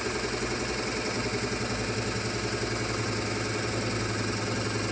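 Wen 8-inch benchtop drill press running at about 740 rpm with a 2 1/8-inch bit boring slowly into wood: a steady motor hum with a fast, even pulsing chatter.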